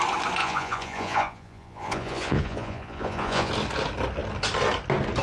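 Window blinds and a window being handled: two spells of rattling and clattering with a few sharp clicks, the loudest about two and a half seconds in and again about five seconds in.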